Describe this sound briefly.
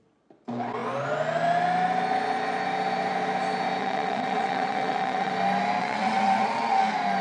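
Ninja Creami Breeze ice cream maker running its ice cream program.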